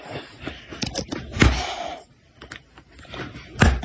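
A hand knocking on a Dell laptop's screen: three sharp knocks, about a second in, at about a second and a half, and near the end.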